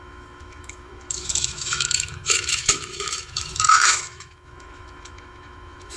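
Dry cat kibble poured from a metal container onto a concrete step: a run of rattling and clinking as the pellets slide out and scatter. It lasts about three seconds from a second in, with a sharp click partway through and the loudest rattle near the end.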